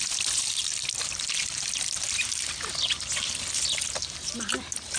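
Water poured in a steady stream over a puppy's back, splashing and trickling off its wet fur as it is rinsed.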